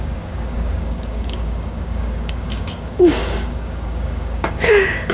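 A woman's short breathy laughs, twice, each falling in pitch, after a few faint mouth clicks.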